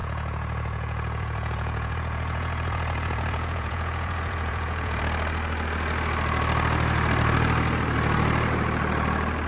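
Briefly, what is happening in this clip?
Swaraj 744 tractor's diesel engine running steadily as it drags a tillage implement through dry soil.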